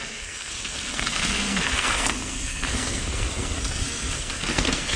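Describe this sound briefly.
Downhill mountain bike riding fast over a loose gravel trail: tyres crunching over stones and the bike rattling, with a steady low rumble of wind on the microphone.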